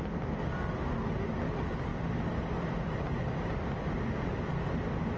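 Cabin noise of an Airbus A320 taxiing: its jet engines running steadily at low thrust, heard through the fuselage as a steady low hum with a faint higher whine.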